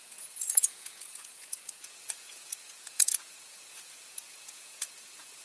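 Light metallic clicks and taps from handling a miniature wheel puller, its steel pins and threaded screw knocking as it is fitted onto a diecast model car's wheel. The clicks come scattered and irregular, with a louder few about three seconds in.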